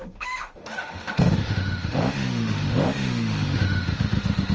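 Benelli 752S's parallel-twin engine starting about one and a half seconds in after a short whine, revved twice, then settling into a steady, evenly pulsing idle.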